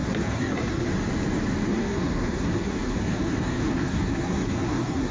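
Steady rush of a car's dashboard air conditioning blowing, over the low rumble of the vehicle, heard inside the car's cabin. A couple of faint clicks about half a second in.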